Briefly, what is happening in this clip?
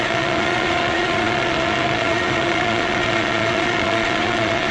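FPV model airplane's motor and propeller running in flight, picked up by the plane's onboard camera: a loud, steady drone that holds nearly one pitch with slight wobbles, over a rushing hiss of wind past the camera.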